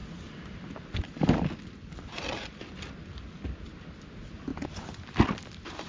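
Shovel digging crumbly clay out of a pit: the blade scraping and chopping into the clay and clods falling, with heavy thuds about a second in and again near the end.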